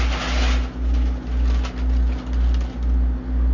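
A brief rustling hiss in the first second as loose glitter and paper are handled, over a steady deep throb pulsing about twice a second, with a short click near the end.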